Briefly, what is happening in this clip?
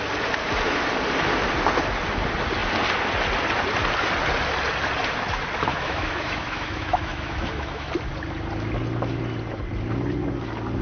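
Water splashing and churning as a 2011 Toyota RAV4 V6 drives through a muddy water crossing.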